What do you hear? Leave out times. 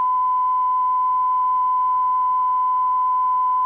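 Television transmitter's test tone sent over a black screen after closedown. It is a single loud, pure tone at one constant pitch, held unbroken.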